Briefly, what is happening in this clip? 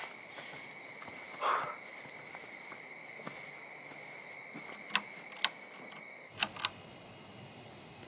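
Crickets chirping steadily as background ambience.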